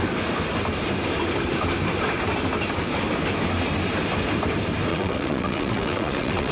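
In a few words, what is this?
freight train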